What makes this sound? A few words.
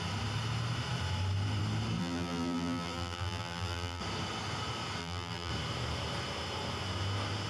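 car polisher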